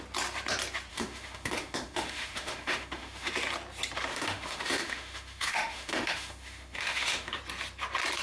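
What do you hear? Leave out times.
Cardboard advent-calendar door being prised and torn open, with a dense run of irregular crackles and clicks, and a paper tea sachet rustling as it is drawn out.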